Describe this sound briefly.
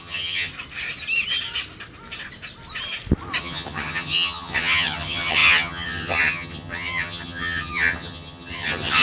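A flock of black-headed gulls calling over and over with short, harsh cries that overlap, with wings flapping as birds take off and land on the water close by. The flock is feeding.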